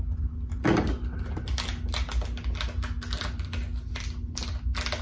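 Blind-box pin packaging being opened by hand: a rapid, irregular run of small clicks and rustles, with one louder knock about half a second in.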